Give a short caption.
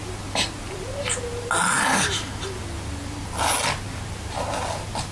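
A baby gnawing on a teething biscuit: short breathy huffs and snuffles.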